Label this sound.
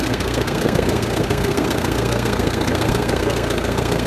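aircraft engine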